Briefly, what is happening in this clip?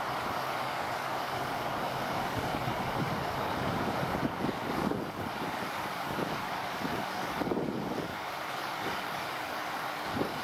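Caterpillar 3126 diesel engine of a crane truck running steadily, driving the hydraulics of a National N80A articulating crane as the boom unfolds and lifts.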